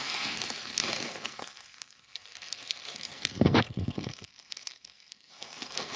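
Dry fallen beech leaves rustling and crackling as they are stepped through and pushed aside by hand, with one louder crunch about three and a half seconds in.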